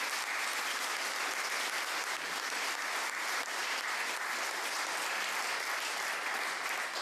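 A church congregation applauding, a dense crowd of clapping that dies away over the last second or two.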